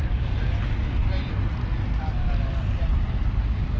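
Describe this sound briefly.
Steady low rumble of wind buffeting the microphone.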